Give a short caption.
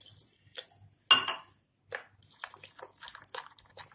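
Metal spoon beating a thick gram-flour (besan) batter in a glass bowl.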